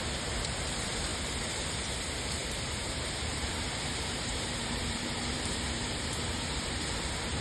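Steady rain: an even, continuous hiss with no single drops standing out.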